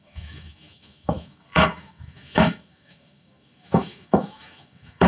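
Pastry dough being rolled out and shaped into a square on a floured board: about six sharp knocks against the board, with short scraping hiss between them.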